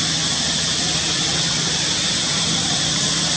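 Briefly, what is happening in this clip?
Steady outdoor background noise: an even hiss with a constant high-pitched drone and a low hum underneath, unchanging throughout, with no distinct calls or knocks.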